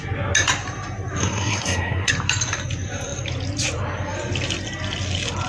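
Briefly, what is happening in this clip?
A metal spoon scooping granulated sugar from a glass bowl and tipping it into milk in a plastic bowl, spoonful after spoonful: scattered light clinks and scrapes over a faint low hum.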